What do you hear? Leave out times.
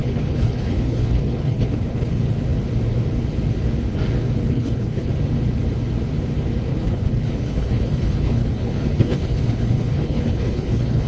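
Interior sound of a Seoul Subway Line 4 train running: a steady low rumble of the car and wheels on the track.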